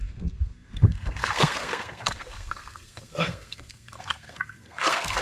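Sea water splashing and sloshing at the side of a boat, with a knock about a second in and a louder splash near the end as a big released fish goes back into the water.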